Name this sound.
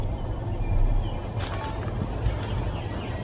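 room tone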